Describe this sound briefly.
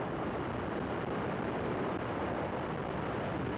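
Cessna Skylane in cruise flight: a loud, steady rush of airflow and propeller noise over the six-cylinder piston engine. The sound is heard through a camera mounted outside the aircraft, so wind on the microphone dominates.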